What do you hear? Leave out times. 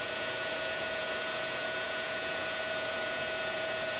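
RTI Vortex 4200 Memjet wide-format printer running while opened for service: a steady fan-like whir with a thin, steady whine through it.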